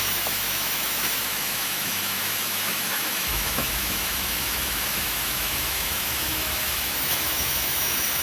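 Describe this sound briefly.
Hatchet knocking on the wooden boards of a shelter roof.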